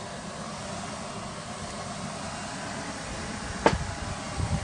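Steady background noise, with one sharp click nearly four seconds in and a couple of dull low thumps just after: handling noise from the camera being swung around.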